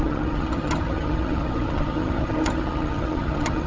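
Computer mouse clicks: about five short, sharp clicks at uneven intervals, two of them close together just under a second in, over a steady low hum.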